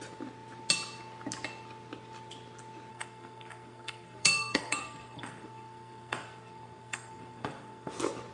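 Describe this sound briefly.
Spoon clinking and scraping against a ceramic soup bowl while eating chowder: a few scattered light clinks.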